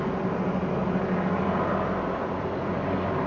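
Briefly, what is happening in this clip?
Low-flying military helicopters overhead: a loud, steady rotor and engine drone with several held tones.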